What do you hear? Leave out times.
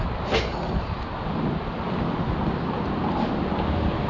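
City street traffic noise.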